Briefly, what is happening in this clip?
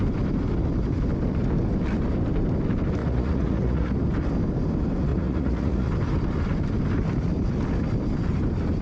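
Wind rushing over the microphone and tyres rolling on dirt singletrack as a mountain bike is ridden fast, a loud steady rush.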